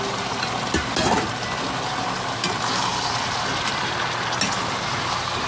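Sliced bell peppers sizzling steadily in a hot stainless steel sauté pan while being stirred, with a metal ladle clinking against the pan a few times: twice about a second in, again near the middle, and once more later.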